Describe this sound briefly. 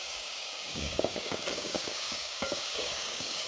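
Smoked beef sizzling as it fries in an aluminium pot, with a wooden spoon scraping and knocking against the pot as it is stirred.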